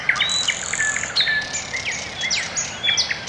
район Орехово-Борисово Северное, Москва, Россия - Morning birds
Quiet early morning.
Tech: Sony ECM-MS2 -> Marantz PMD-661.
Processing: iZotope RXII (Eq, Gain).